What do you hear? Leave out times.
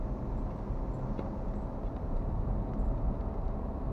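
Steady road noise heard inside a moving car's cabin: the engine running and the tyres rolling on wet asphalt, with a few faint small clicks.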